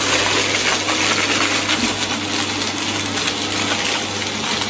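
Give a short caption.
Hoover Breeze Evo upright vacuum cleaner running steadily as it sucks up scattered potting soil from a rug, with a crackle of grit going up the nozzle.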